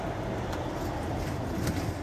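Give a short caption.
Mercedes-Benz Citaro C2 city bus's diesel engine running while the bus stands still: a steady deep hum that swells and eases a few times.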